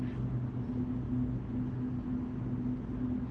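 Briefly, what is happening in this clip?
Steady low mechanical hum.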